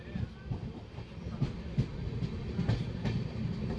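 Passenger train coach wheels clattering over the rails as the train pulls into a station: a steady low rumble with irregular clickety-clack knocks several times a second.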